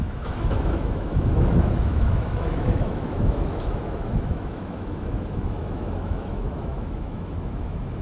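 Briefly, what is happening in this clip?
City street ambience: a steady wash of traffic and passing cars, with passersby talking.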